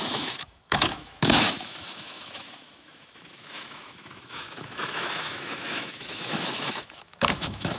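Snowboard sliding and scraping over snow, with a couple of sudden loud hits a little under one and a half seconds in. The sound cuts out briefly about half a second in and again near the end.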